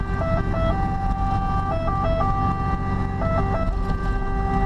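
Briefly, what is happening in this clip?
Fire engine's two-tone siren, alternating between a high and a low pitch, heard from inside the cab with the truck's engine running underneath.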